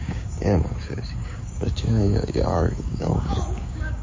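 A steady high-pitched drone of insects, with a man's voice speaking a few words over it about a second in and again in the second half.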